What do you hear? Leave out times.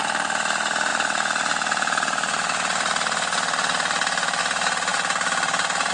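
Acecowboy 186 walking tractor's single-cylinder diesel engine running steadily while it drives a rotary plough through garden soil.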